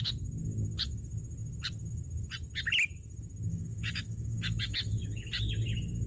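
Recorded sooty-headed bulbul (kutilang) calls: sharp, short chirps in quick irregular succession, with a brief warbling phrase near the end. They sit over a steady low rumble and a thin, steady high tone.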